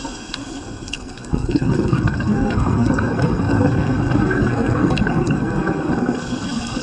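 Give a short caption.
Scuba diver breathing through a regulator underwater.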